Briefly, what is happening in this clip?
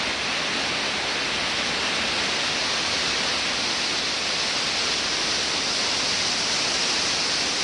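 Bussento river water rushing and cascading through a narrow rock gorge: a loud, steady hiss of falling water.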